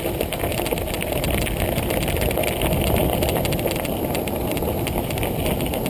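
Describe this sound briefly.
Mountain bike rolling over a gravel and grass double-track.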